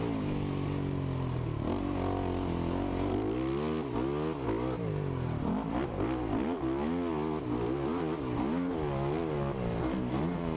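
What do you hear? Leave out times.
Racing quad's engine revving hard, its pitch rising and falling again and again as the rider accelerates, shifts and backs off around a motocross track. It is heard close up from on board, with a steady rush of noise over it.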